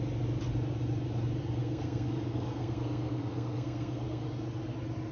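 Steady low mechanical hum, like a motor or engine running, with no change in pitch or level.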